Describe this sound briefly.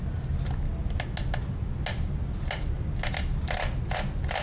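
Small metal clicks and taps of a precision screwdriver working the screws out of an out-the-front knife's handle.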